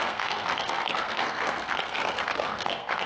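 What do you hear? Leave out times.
Audience applauding.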